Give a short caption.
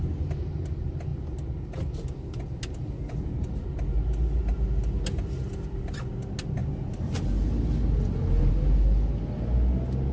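Car engine and road rumble heard from inside the cabin while driving slowly through town traffic.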